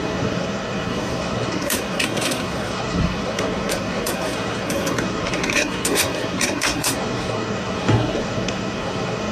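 Sony MZ-EP11 MiniDisc player being handled: irregular small clicks and taps as its lid is flipped open and snapped shut, the loudest a quick pair of clicks a little past halfway. A steady hum runs underneath.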